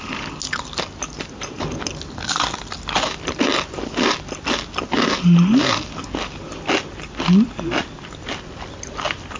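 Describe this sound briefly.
Close-up crunching and chewing of a crispy breaded fried fish piece: irregular crisp crunches with wet mouth sounds.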